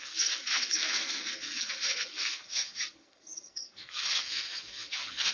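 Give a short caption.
Two coyotes scuffling in dry leaf litter.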